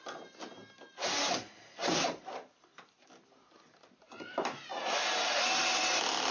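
Cordless drill-driver driving a heavy 6 mm screw through a steel door guard into a wooden door frame. Two short bursts of the motor, then a longer run of about two and a half seconds under load that is loudest just before it stops.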